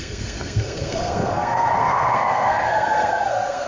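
Wind rushing over the camera microphone and water hissing under a kiteboard planing across chop, with a whistling tone that rises over about two seconds and then slowly sinks.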